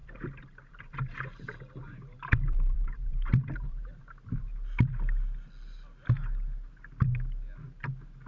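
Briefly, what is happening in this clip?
Waves slapping against the hull of a small boat, with irregular low thumps and many sharp knocks and rattles as the boat rocks.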